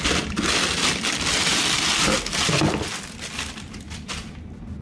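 Thin plastic bag crinkling and rustling as a pop filter is pulled out of it and unwrapped. The crackle thins out about three seconds in to a few faint rustles.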